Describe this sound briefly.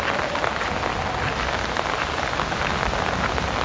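Heavy rain falling steadily, with many small sharp taps of drops striking an umbrella held close overhead.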